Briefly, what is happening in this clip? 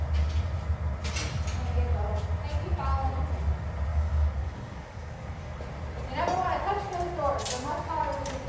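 Glassblowing hot-shop sounds.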